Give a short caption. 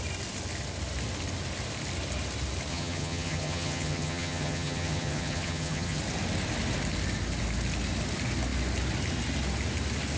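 Steady hiss of water spraying and splashing from a park fountain, over a continuous low rumble.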